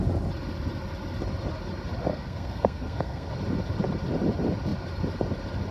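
Diesel locomotive engine running steadily with a low hum, with wind buffeting the microphone.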